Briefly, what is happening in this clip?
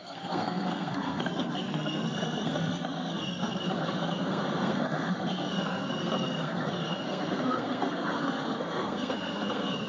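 Battery-powered ride-on toy train driving along, its electric motor and plastic gearbox giving a steady whir with a wavering high whine as the plastic wheels roll over the ground.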